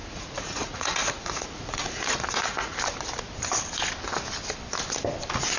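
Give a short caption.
Paper sticky notes being picked up off a table and handled.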